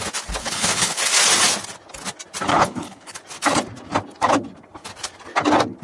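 Plastic wrapping crackling as it is pulled off a drum, followed by several separate knocks and clinks as the floor tom's metal legs are fitted into their brackets on the shell.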